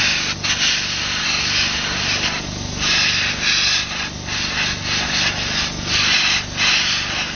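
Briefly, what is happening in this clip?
Airbrush hissing as it sprays paint, in bursts with brief breaks, over a steady low hum with a regular pulse.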